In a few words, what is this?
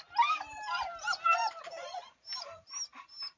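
dog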